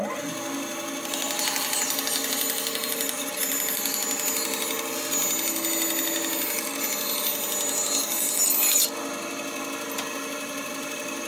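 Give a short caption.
Bandsaw cutting a curve through a timber board that has been relief-cut: a steady machine hum under a hissing cutting noise. The noise swells and eases as the wood is fed into the blade in short stretches.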